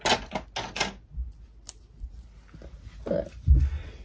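Small skincare bottles and jars clicking against each other and the shelf as they are picked up, a quick run of sharp clicks in the first second and one more about two seconds in. A duller knock near the end.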